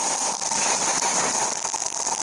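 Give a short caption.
Fast-forwarded ride sound from a moving bicycle: steady wind and road noise, sped up into a high, rapid pattering.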